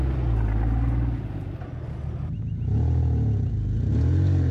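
Four-wheel-drive engines working hard on a steep off-road climb. A Nissan GQ Patrol's engine holds a steady drone for the first second or so. After a cut, another four-wheel drive's engine rises and falls in revs as it climbs.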